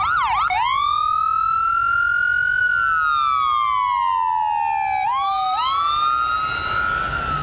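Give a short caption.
Emergency-vehicle siren: a few quick yelping sweeps.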